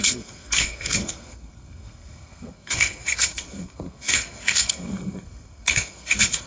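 Plastic crocodile snapper toy clacking its jaws: about five quick bursts of two or three sharp clicks, each burst a second or more apart.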